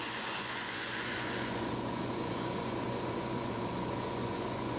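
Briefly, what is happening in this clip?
Airbrush spraying acrylic paint onto a miniature: a steady hiss of air and paint, stopping briefly a few times.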